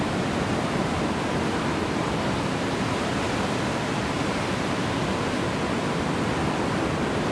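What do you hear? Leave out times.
Waterfall and the torrent below it in a narrow rock gorge, a loud, even, unbroken rush of falling water.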